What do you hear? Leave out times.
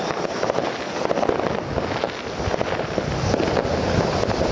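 Fireworks: a ground fountain spraying sparks with a steady hiss and dense crackling, mixed with many sharp pops and bangs that never let up.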